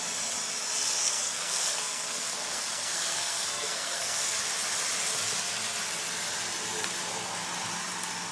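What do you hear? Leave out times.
Model train running on the layout's track: the locomotive's small electric motor whirring and the wheels rumbling along the rails, a little louder while the coaches pass close by.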